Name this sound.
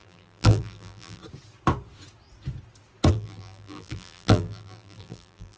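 meat cleaver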